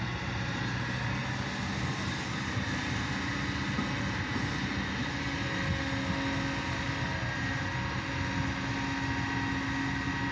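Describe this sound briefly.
Kobelco crawler excavator's diesel engine running steadily under hydraulic load while it digs soil and swings it over to tipper trucks.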